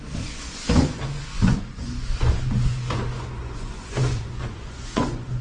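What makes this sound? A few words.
footsteps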